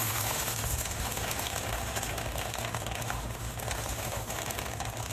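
Water spraying out of an open PVC pipe fitting where a hose bib was just unscrewed, splashing against a gloved hand held over the opening. A steady rush that eases slightly over the seconds as the supply line drains.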